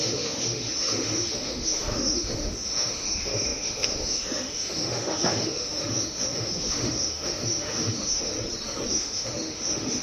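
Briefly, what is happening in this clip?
Milk squirting from a cow's teats into a steel pail as it is milked by hand: a quick, steady run of squirts. A steady high-pitched drone sounds throughout, louder than the squirts.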